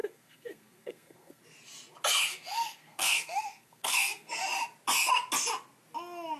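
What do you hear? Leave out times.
A baby's excited vocal sounds: a few short, high babbling noises.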